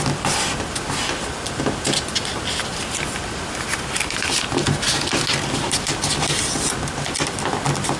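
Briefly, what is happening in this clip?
A 15 cm square of origami paper being folded and creased by hand, with irregular crinkles, rustles and small ticks as the paper is bent and pressed flat.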